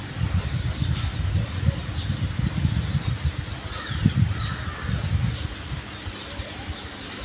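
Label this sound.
ambient noise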